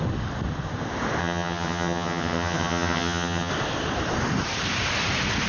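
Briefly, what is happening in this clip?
Ocean surf washing in and out on a pebble beach, swelling and fading, with wind buffeting the microphone.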